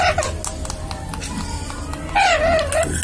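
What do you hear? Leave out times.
Baby Alexandrine parakeet making begging calls as it is spoon-fed.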